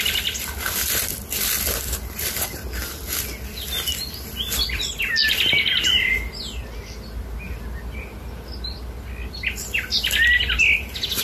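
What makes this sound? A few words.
songbird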